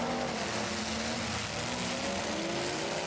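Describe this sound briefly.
Several pickup truck engines revving and labouring as the derby trucks push and ram each other. The engine pitch rises and falls.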